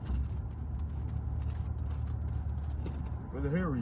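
Car cabin rumble from the engine and road, steady and low, with a few faint ticks. A short vocal call rises and falls near the end.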